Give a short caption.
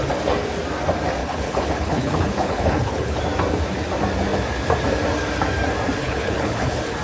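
Shopping-mall escalator running underfoot while it is ridden: a steady low mechanical rumble.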